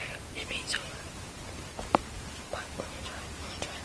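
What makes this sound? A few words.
whispering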